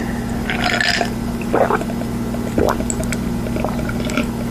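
Swallowing gulps of a drink close to a microphone: a few soft gulps roughly once a second over a faint steady low hum.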